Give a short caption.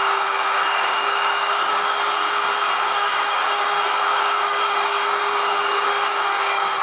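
Plunge router with a 3/4-inch mortising bit running continuously while cutting a shallow recess into a plywood workbench top.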